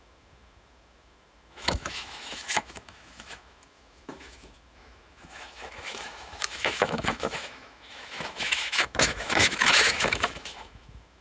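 Paper and cardboard handled close up: a folded card, paper wrapping and a small box rustling and tapping in three bursts of crinkling with sharp clicks, starting after a couple of seconds of quiet.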